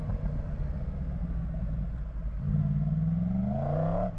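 Motorcycle engine running as it is ridden, rising in revs about two and a half seconds in and dropping back just before the end.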